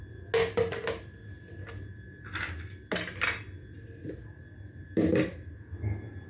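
A plastic blender jug and lid being handled and set down on a tiled counter: a few scattered knocks and clatters, the loudest near the end, over a faint steady high tone.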